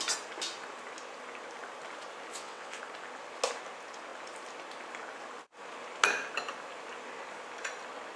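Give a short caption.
Fish curry simmering in a pan with a steady bubbling hiss.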